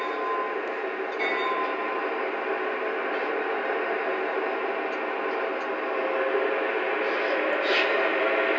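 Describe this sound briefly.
O-scale model AC6000 diesel locomotives' sound system playing diesel engine rumble, with wheels rolling on the track, growing steadily louder as the lashup approaches.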